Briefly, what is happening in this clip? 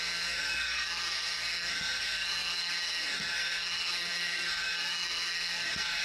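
Handheld electric blower running, pushing wet acrylic paint outward across the disc.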